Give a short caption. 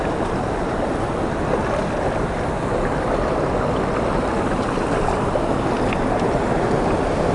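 Water of a shallow, rocky stream rushing over stones and a small cascade.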